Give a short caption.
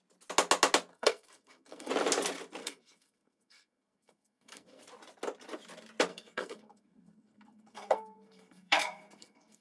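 Hand work on a wooden antique piece at a workbench: scattered clicks and knocks.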